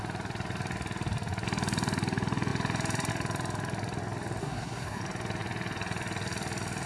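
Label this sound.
power tiller engine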